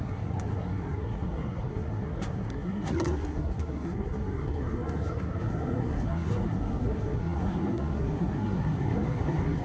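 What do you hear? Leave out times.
Inside the cabin of an Airbus A321 landing.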